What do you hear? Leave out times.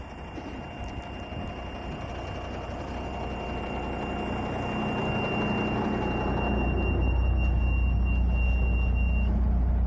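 An M939A2 five-ton military truck's turbo-diesel engine pulling under load.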